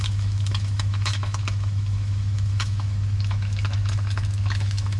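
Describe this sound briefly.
Tempura-battered fish fillet sizzling and crackling as it deep-fries in hot oil in a wok, with a steady low hum underneath.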